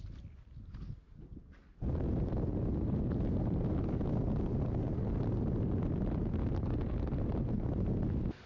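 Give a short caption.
Feet in sandals splashing step by step through a shallow stream.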